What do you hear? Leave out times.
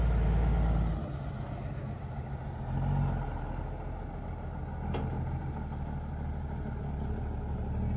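Vintage John Deere two-cylinder tractor engine running steadily.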